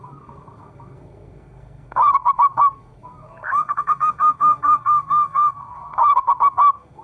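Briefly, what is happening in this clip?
Zebra dove (perkutut) singing.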